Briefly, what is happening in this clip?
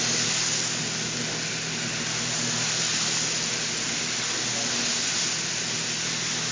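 Coffee roaster running: a steady motor and fan hum under the rustling hiss of freshly roasted beans being stirred in the cooling tray.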